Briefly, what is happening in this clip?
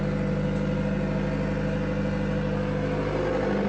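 Kubota V3800T four-cylinder turbo-diesel generator sets running steadily at about 1500 rpm as one is synchronised to the other: a steady engine drone with a low hum.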